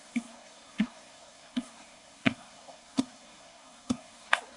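About seven sharp clicks and taps at irregular intervals, each brief, against near silence.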